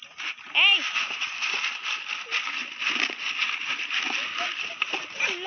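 Native pigs, a sow and her piglet, feeding on banana leaves and chopped banana stalk: wet munching and crunching mixed with rustling leaves, a steady run of small crackles and clicks.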